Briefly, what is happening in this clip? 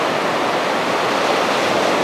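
Small waves breaking and washing up a sandy beach, a steady surf wash that swells and eases.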